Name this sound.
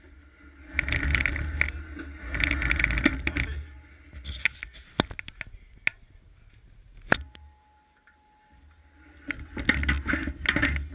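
bobsleigh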